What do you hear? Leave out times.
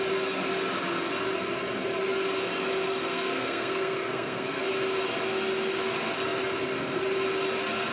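Canister vacuum cleaner with a powered carpet head running steadily as it is pushed over carpet: an even rush of air with a constant motor tone under it.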